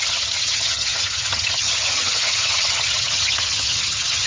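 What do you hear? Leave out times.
Hilsa fish pieces sizzling steadily as they are lightly fried in hot mustard oil in a kadai, with a few sharp pops.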